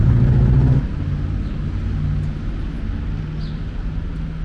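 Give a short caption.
Busy city street traffic.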